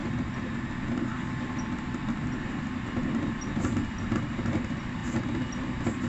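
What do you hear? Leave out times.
Electric commuter train running along the track, heard from inside the front car.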